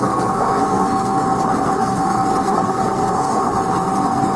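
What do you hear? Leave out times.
Wakely 1240 Mobile crimper and roller mill running steadily while crimping maize.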